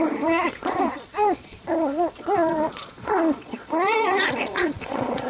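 Chihuahuas playing, one giving a quick run of short whiny yips and grumbles, about two a second, the loudest about three and a half seconds in.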